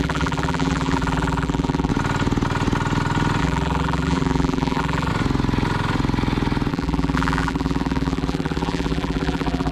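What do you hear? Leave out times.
Turbocharged single-cylinder walking-tractor diesel engine running with its rapid, even knock, the revs shifting a little as the throttle lever on the injection pump is worked by hand.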